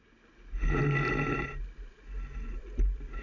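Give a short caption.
Muffled underwater rumble heard through a GoPro's waterproof housing as water moves past it, with a steady hum of several tones underneath.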